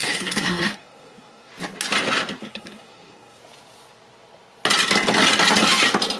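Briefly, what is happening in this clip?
Milled metal and 3D-printed handwheel prototype plates and housings clattering and scraping against each other and the table as they are shuffled and laid out by hand, in several bursts with quiet gaps between.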